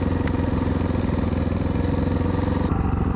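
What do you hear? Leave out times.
Motorcycle engine running steadily at an even speed.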